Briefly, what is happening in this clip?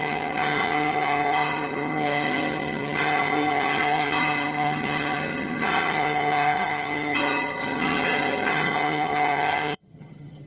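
Church bells ringing, several bells struck one after another at an uneven pace, their tones ringing on and overlapping.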